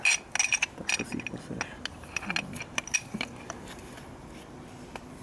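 Steel water-pump pliers clinking and tapping against a motorcycle's aluminium brake caliper as they are set over it to press the piston back in. There is a quick irregular run of sharp metallic clinks for about three seconds, and then they stop.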